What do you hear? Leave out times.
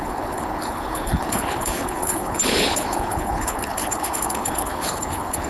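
Two dogs, a corgi and a small terrier-type dog, playing in snow: scattered crunching clicks of steps in the snow.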